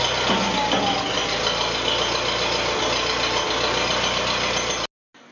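Tractor engine running steadily while the front loader's hydraulic curl cylinder is fully retracted, with a short rising whine a little under half a second in. The sound cuts off suddenly near the end.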